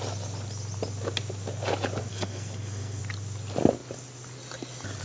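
Hands handling sticky ripe jackfruit bulbs on a dry palm sheath: small squelches and scattered light clicks. Under them runs a low steady hum that stops about three and a half seconds in, at a short thump.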